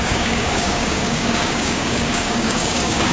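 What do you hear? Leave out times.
Garbage sorting line machinery running.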